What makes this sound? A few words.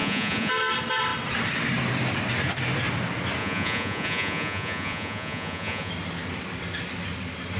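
truck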